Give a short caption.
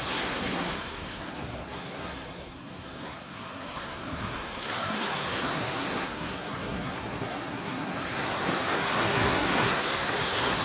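Small ocean waves breaking and washing up a sand beach, the surf swelling and easing in several surges.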